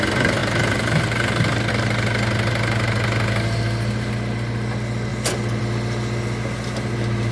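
Swaraj 843 XM tractor's three-cylinder diesel engine idling steadily, with one sharp click about five seconds in.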